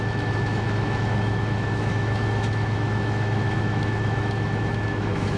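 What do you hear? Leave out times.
Diesel-electric locomotive running steadily, heard from inside the cab.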